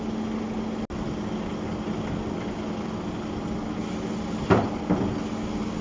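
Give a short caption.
Heavy diesel engine idling steadily.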